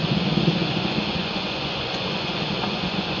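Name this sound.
ambience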